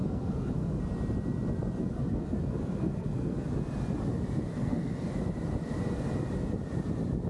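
Rushing wind buffeting the microphone of a camera mounted on a hang glider in low, fast flight, a steady loud roar of airflow. A faint, thin high whistle runs underneath, shifting slightly in pitch.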